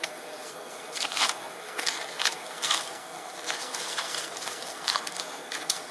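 Irregular crackling and rustling of twigs and leaves, a dozen or so sharp ticks at uneven intervals, over a steady outdoor background.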